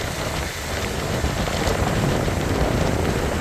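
Car driving at speed, a steady rush of wind and road noise with a low rumble, heard from inside the car. It grows a little louder about a second in.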